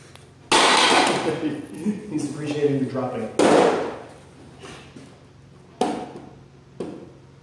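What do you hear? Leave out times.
Voices.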